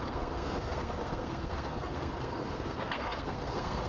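Lottery ball draw machine running with a steady, even noise of its mixing chamber as the third ball of a three-digit draw comes out.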